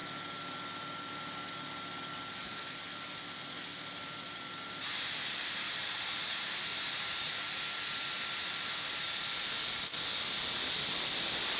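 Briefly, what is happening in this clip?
Ingersoll-Rand T4W water-well drilling rig running steadily, its engine drone carrying a steady whine.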